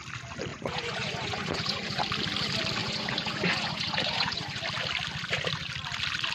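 Water running and trickling out through a plank chute into a shallow muddy channel crowded with small puti fish (pool barbs) splashing in it. The flow grows louder and busier about half a second in, and a single sharp knock comes about one and a half seconds in.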